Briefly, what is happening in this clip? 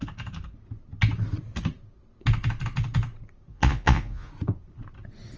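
Computer keyboard being typed on, in several short runs of keystrokes with brief pauses between them.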